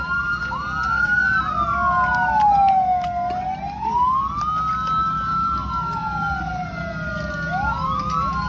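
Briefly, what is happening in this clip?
Several fire-brigade vehicle sirens wailing at once, out of step, their rising and falling pitches crossing over one another. A steady low engine hum runs underneath.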